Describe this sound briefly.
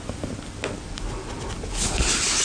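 Pencil marking out lines on an EVA foam sheet.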